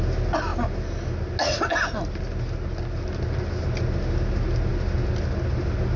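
A short cough about half a second in and a louder bout of coughing and throat clearing around one and a half seconds in, over a steady low rumble.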